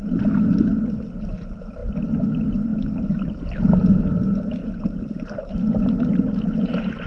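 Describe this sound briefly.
Water heard underwater, just below the surface.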